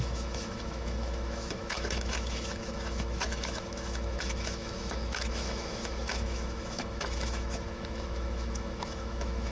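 Tarot deck being shuffled by hand: soft, irregular card slaps and taps, roughly one a second, over a low steady hum.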